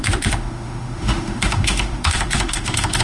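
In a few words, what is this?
computer keyboard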